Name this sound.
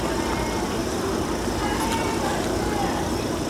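outdoor ambience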